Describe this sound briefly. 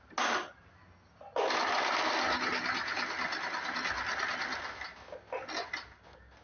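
Small electric sewing machine stitching.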